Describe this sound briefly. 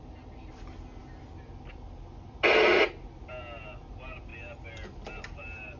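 Steady low drone of the towboat's engines heard inside the wheelhouse.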